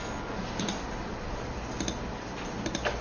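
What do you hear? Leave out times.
Irregular clicks of a computer mouse and keyboard, about a dozen short sharp clicks over a faint low hum.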